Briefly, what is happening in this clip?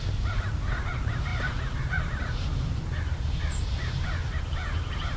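A large flock of birds calling continuously over one another in many short, overlapping calls, over a steady low rumble.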